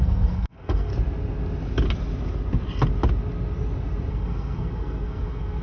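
Steady low rumble of a camper van's engine and road noise heard inside the cabin, cut off abruptly under a second in by an edit and then picking up again, with a few faint brief clicks.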